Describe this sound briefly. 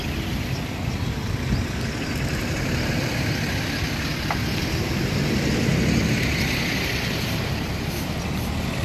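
A convoy of SUVs driving along a dirt road, giving a steady mix of engine and tyre noise with a low rumble.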